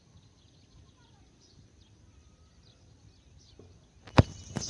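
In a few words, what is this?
bird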